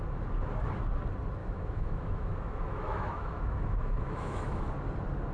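Car driving along a city street, heard from inside the cabin: a steady low rumble of engine and tyres on the road, with a brief hiss about four and a half seconds in.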